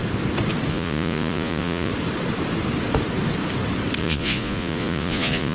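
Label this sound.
rain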